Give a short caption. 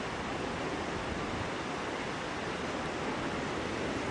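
Ocean surf breaking on a sandy beach, a steady wash of waves.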